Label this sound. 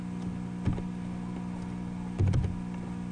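keyboard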